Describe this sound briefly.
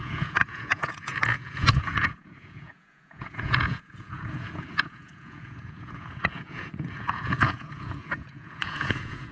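Water rushing and lapping at the edge of a riffle, with the clicking and rustling of a spinning reel and rod being worked while a fish is played.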